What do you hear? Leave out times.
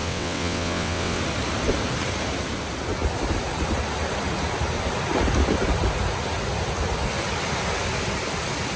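Strong monsoon rain falling steadily on a paved courtyard and trees: a dense, even hiss of drops splashing on wet paving.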